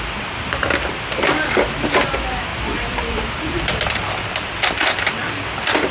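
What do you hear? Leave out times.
Scattered plastic clicks and knocks from a toy blaster and its clip-on Picatinny rail being handled.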